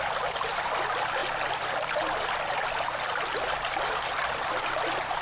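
Small shallow creek running over its bed, a steady babbling trickle of water with small splashes through it.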